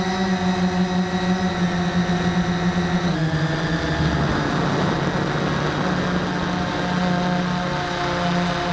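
Cheerson CX-20 quadcopter's electric motors and propellers whirring steadily, picked up by the camera mounted on the craft. The motor tones shift in pitch about three and a half seconds in and waver near the end.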